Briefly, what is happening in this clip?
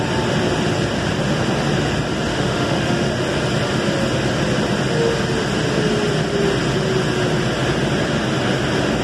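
Steady rumble and hiss of a Valley Metro light rail car heard from inside the car.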